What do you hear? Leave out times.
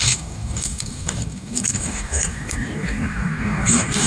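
Footsteps of a woman and a small dog on grit-strewn asphalt: faint, irregular light clicks and scuffs.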